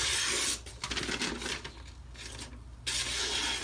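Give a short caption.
A Microtech Socom Elite folding knife with a CTS-204P steel blade slicing through a sheet of paper in an edge test, with paper rustling and handling clicks; several cuts.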